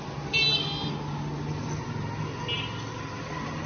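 Street traffic: a short, high-pitched vehicle horn toot about half a second in and a briefer, fainter one a couple of seconds later, over a steady low engine hum.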